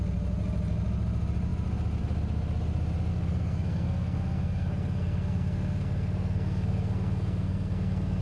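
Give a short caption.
Yamaha V-Star 1300's V-twin engine running at low speed in slow town traffic, its pitch rising and falling a little.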